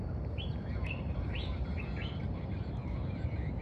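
Birds chirping, about four short sweeping chirps in the first half, over a steady low rumble of outdoor background noise.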